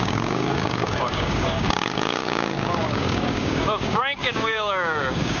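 Quad ATV engines running at the burnout pad, with one revving up and falling back about three and a half to four and a half seconds in. People talk over the engine noise.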